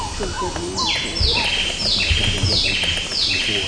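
Forest animal calls: soft repeated chirps, then from about a second in a loud, raspy buzzing call that pulses about three times a second.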